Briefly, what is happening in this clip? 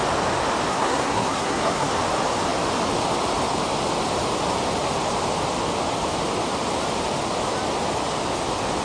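Steady rush of water from Gullfoss, a large two-tiered waterfall, falling into its gorge.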